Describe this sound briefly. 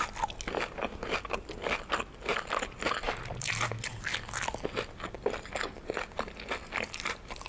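Close-miked chewing of a breaded boneless chicken wing dipped in ranch.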